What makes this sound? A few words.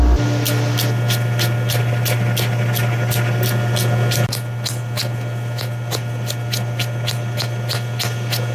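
nail file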